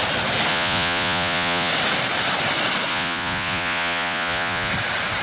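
Steady wind buffeting the microphone over the wash of water on a rocky shore.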